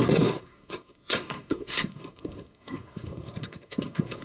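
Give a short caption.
Scattered clicks, knocks and scraping from handling a computer power supply: the wire bundle being pushed inside and the sheet-steel cover being fitted on, in irregular bursts with quiet gaps between.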